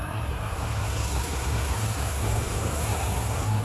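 Steady low hum of an idling engine, with a faint higher tone joining about halfway through.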